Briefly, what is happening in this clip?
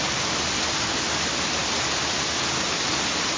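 Steady rushing of water, an even hiss across the whole range that never breaks.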